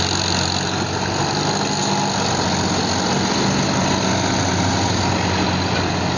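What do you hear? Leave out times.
Diesel tractor engine labouring as it hauls a loaded trolley through deep mud.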